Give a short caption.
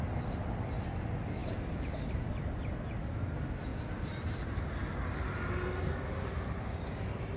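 Outdoor city ambience: a steady low rumble of traffic.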